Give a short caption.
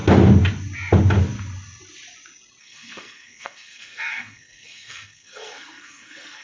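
A rooster crowing and chickens clucking, mixed with sharp knocks and clatter.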